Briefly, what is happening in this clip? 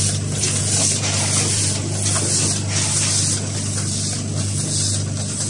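Vibratory feeder hopper shaking rice off its tray into the buckets of a bucket elevator: a steady low hum under the hiss of rice grains sliding and pouring, which swells and fades in quick pulses.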